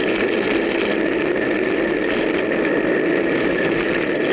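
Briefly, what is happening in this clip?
A drift trike rolling fast downhill on asphalt: its hard plastic rear wheels make a loud, steady rolling roar that stays unbroken for the whole run.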